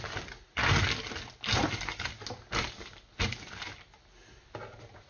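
Plastic packaging bag crinkling and rustling as it is handled, in several bursts, the loudest about half a second in, with a sharper knock later on.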